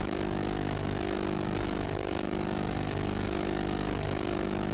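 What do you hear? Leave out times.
A steady, unchanging mechanical drone with a constant hiss, like an engine running.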